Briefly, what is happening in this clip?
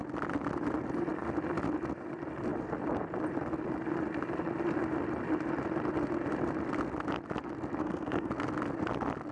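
Wind and road noise from a moving road bike picked up by a handlebar-mounted action camera: a steady rushing with a low hum, broken by many scattered sharp clicks and rattles.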